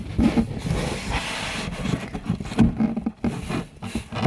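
Soft rustling and scattered knocks close to the microphone, with one sharp knock a little past the middle and another near the end.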